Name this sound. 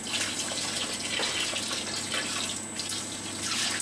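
liquid pouring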